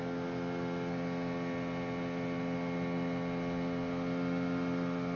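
The motor of a wooden pirogue running steadily under way, holding one even pitch with no change in speed.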